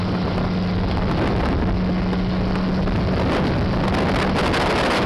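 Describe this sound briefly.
Motorboat engine running steadily at speed under load, towing a tube, with rushing water and wind buffeting the microphone.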